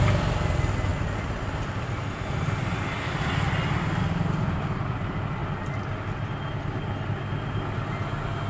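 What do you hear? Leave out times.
Road traffic noise.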